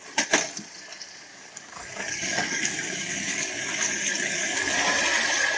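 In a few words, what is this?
water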